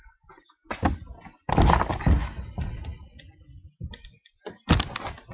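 Thuds and knocks of a person jumping and landing on a boat: a knock about half a second in, a louder, longer clatter of thumps about one and a half seconds in, and another burst of knocks about four and a half seconds in.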